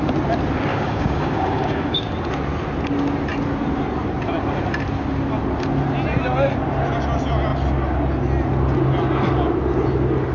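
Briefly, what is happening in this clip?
Players' scattered shouts and calls during an outdoor five-a-side-style football match, over a steady low hum of urban traffic.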